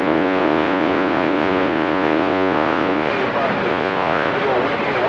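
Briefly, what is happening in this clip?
CB radio speaker receiving distant skip stations on a crowded channel: several weak voices talk over one another through static, with steady whistling tones underneath.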